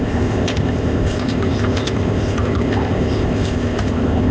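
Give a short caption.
Typing on a laptop keyboard.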